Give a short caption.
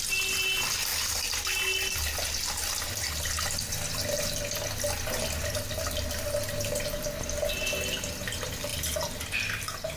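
Boiled herbal hair oil being poured from a wok through a steel mesh strainer into a stainless steel pot, straining off the fried herbs. The pouring is steady.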